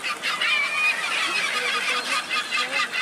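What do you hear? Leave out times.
A large flock of gulls calling at once: many overlapping cries in a dense, continuous chorus.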